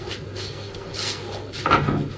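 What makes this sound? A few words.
handling noise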